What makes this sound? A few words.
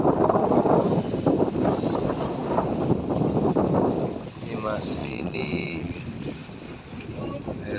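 wind noise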